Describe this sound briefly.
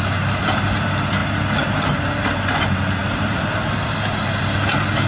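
Komatsu hydraulic crawler excavator's diesel engine running steadily as it digs soil, with a few faint clicks.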